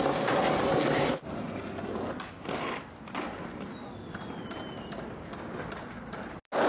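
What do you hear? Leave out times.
Skateboard wheels rolling over concrete and pavement.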